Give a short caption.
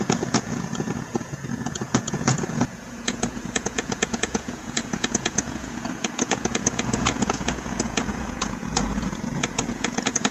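Gamesir G7 SE Xbox controller's buttons being clicked rapidly and repeatedly, first the left thumbstick press and later the shoulder bumper.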